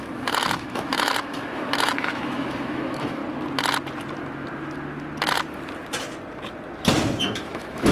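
Short bursts of rapid clicking at uneven intervals, typical of press camera shutters firing in bursts, over a low steady hum. Two heavier thumps come near the end.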